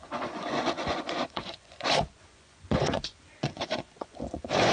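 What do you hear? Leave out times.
Scraping and rustling in irregular bursts, broken by short silent gaps, with a few sharp clicks.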